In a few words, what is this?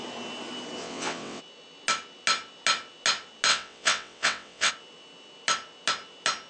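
hammer and anvil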